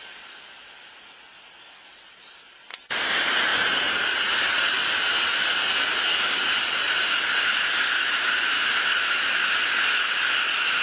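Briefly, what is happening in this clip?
Tokaido Shinkansen high-speed trains passing at speed.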